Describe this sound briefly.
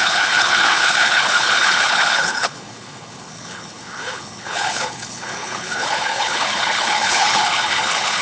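Electric motor and gear drive of an RC scale crawler truck whining as it crawls over rocks.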